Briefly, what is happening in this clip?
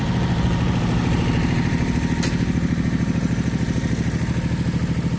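Iseki 3210 compact tractor's diesel engine idling steadily.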